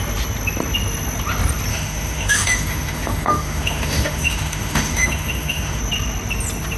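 Bottle labelling machine running: glass bottles knock and clink irregularly on the conveyor, over a steady low rumble and a thin, steady high whine.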